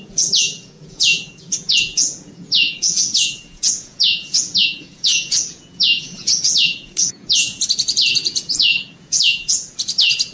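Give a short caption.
Bird-lure recording of ciblek (prinia) and kolibri (sunbird) calls.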